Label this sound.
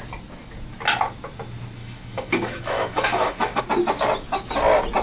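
chicken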